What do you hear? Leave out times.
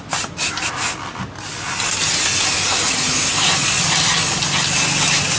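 Aerosol can of matte black spray paint hissing, first in many short quick bursts.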